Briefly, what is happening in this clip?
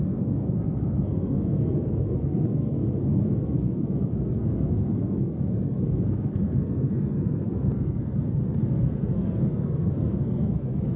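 Steady low rumble of turbofan engine and airflow noise inside the cabin of an Embraer 175 regional jet climbing out after takeoff, heard from a rear seat.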